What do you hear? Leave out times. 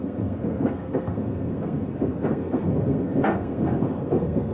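Train running along the track.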